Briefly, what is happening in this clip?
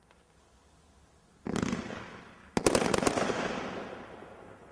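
Brothers Pyrotechnics Tri-Fawkes 66-shot firework cake firing.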